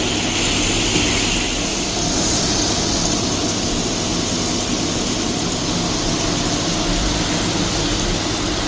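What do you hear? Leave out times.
Small almond-filled pastries deep-frying in a pan of hot oil.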